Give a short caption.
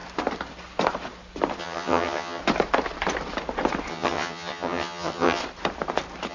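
Footsteps.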